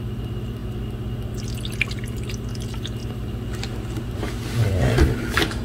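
Liquid dripping and ticking from a tipped bottle onto chicken feet in a slow cooker crock, faint and scattered, over a steady low hum. About five seconds in, a short louder cluster of knocks and rustles.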